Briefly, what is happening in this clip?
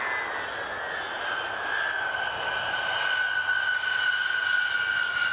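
A B-52H Stratofortress's eight turbofan engines whining and rushing as the bomber comes in to land and passes by. The high whine glides slowly down in pitch as the sound swells.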